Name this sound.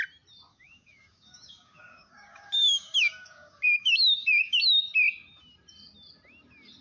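magpie-robin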